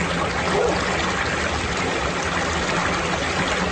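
Shallow water flowing over a stone ledge in a small cascade, a steady rushing trickle that starts abruptly, with one short louder sound about a second in.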